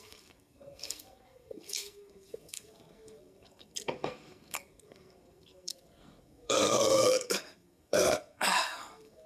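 A woman burps after drinking carbonated Pepsi through a straw: faint sips and small clicks at first, then a long, loud burp about six and a half seconds in, followed quickly by two shorter burps.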